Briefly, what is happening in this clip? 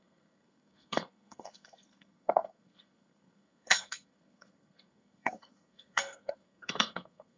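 Chunks of raw potato set one at a time into a glass baking dish among cut vegetables.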